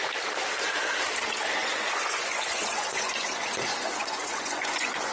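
Water trickling steadily from a bamboo spout into a stone shrine purification basin (temizuya), with small scattered drips and splashes.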